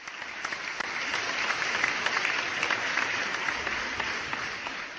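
Audience applauding, a dense patter of many hands clapping that builds over the first two seconds and dies away near the end.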